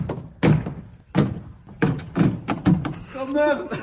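A series of sharp knocks on the underside of the front of a Volvo 240, about one every half second and coming faster in the second half, as the broken front blade is banged back into place during a roadside repair.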